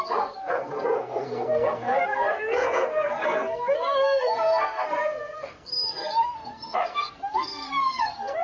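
A group of Siberian huskies howling and yipping together, many voices wavering and overlapping without a break.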